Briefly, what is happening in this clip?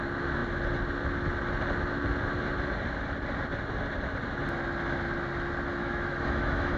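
Brixton BX 125 R's single-cylinder four-stroke engine pulling at motorway speed, with wind rush on the microphone.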